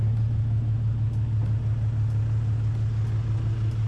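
A vehicle engine running steadily with an even low hum, not revving.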